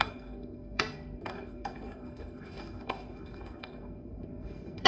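Metal spoon stirring a thick creamy mixture in a glass bowl, clinking against the glass at irregular intervals, with the loudest clink near the end. A faint steady hum sits underneath.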